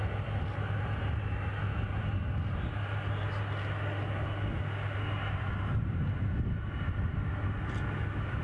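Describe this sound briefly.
Boeing 747's jet engines running at taxi power: a loud, steady rumble and whine.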